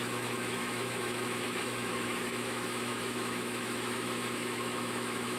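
GE GTW465 high-efficiency belt-drive top-load washer running in its drain-and-spin cycle as the spin begins, a steady even mechanical hum.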